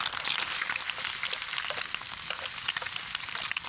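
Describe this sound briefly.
Bacon frying, a steady sizzle full of small pops.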